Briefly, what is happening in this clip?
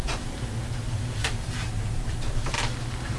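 Several light clicks and taps, scattered irregularly, over a steady low hum in a small room.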